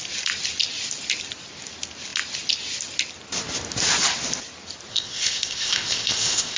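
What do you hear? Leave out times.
Hands massaging aloe gel into facial skin: soft, sticky, wet clicks and squishes.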